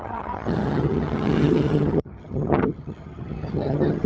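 Wind buffeting the camera microphone outdoors, a loud rumbling rush that cuts off abruptly about two seconds in. After that it is quieter, with a brief voice.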